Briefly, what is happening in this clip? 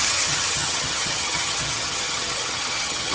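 Chicken breast pieces frying in hot oil in a stainless steel pot, a steady sizzling hiss over a low steady hum.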